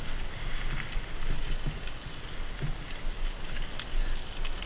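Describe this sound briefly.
Mountain bike rolling over a dirt trail: a steady low rumble of tyres and wind on the microphone, with small rattles and clicks.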